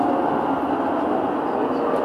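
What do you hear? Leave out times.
Steady running noise of a Munich R2.2 low-floor tram travelling along street track, heard from inside the car, with a faint wavering whine from the drive.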